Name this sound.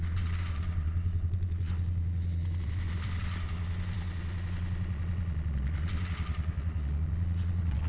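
book pages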